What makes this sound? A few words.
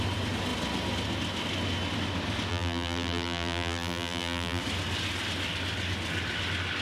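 freight train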